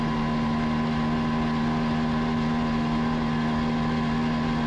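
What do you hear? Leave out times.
Two-stroke single-cylinder engine of a 1989 Kawasaki B1 motorcycle running at a steady speed while riding, its note holding one pitch, over a hiss of road and wind noise.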